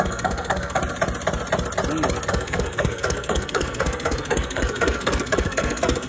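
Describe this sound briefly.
Eicher single-cylinder stationary diesel engine running steadily with an even, fast firing beat, belt-driving a brick-kiln draft fan through a countershaft.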